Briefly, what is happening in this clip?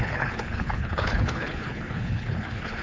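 Mountain bike ridden fast down a dirt trail: tyres rolling and crunching over dirt and gravel, with frequent rattles and knocks from the bike over bumps, and wind rumbling on the microphone.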